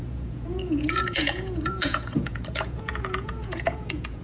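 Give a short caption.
Ice cubes clinking and knocking against a glass pitcher as a milky cantaloupe drink is poured into a plastic blender cup, with the liquid splashing and glugging.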